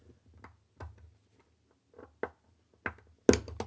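Small metal clicks and taps from a fork-ended spring bar tool working against a watch's lug and the end link of its stainless steel bracelet, prying the spring bar free. Faint scattered clicks build to a quick cluster of sharper clicks near the end as the spring bar releases.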